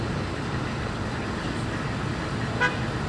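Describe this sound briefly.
Steady outdoor background rumble.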